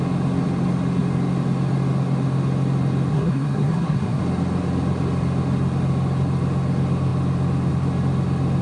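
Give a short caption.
Cessna 421 Golden Eagle's twin piston engines running steadily, heard in the cockpit.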